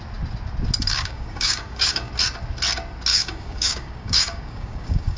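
Socket ratchet wrench clicking in short bursts, about two a second, as the handle is swung back and forth to tighten a fuel fitting into the bottom of a tractor's steel fuel tank.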